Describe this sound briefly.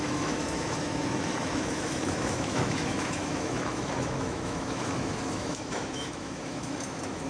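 Hydraulic demolition excavators, among them a Kobelco long-reach machine, tearing down a reinforced-concrete building. A steady engine hum runs under continual clatter and crunching of concrete and falling rubble.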